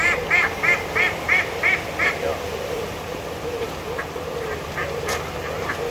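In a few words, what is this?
duck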